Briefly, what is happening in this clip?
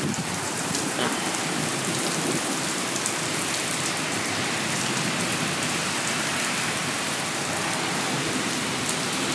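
Heavy thunderstorm rain pouring steadily, with wind, an even and loud hiss of water.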